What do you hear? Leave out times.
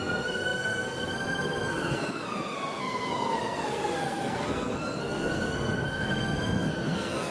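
Emergency vehicle siren wailing.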